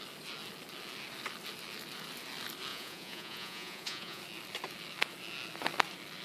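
Odder pram rolling along a paved footpath: a steady rolling hiss with scattered sharp clicks and ticks, several close together in the last two seconds.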